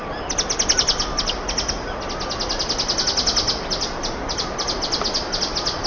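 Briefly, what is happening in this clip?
Blue nuthatch calling.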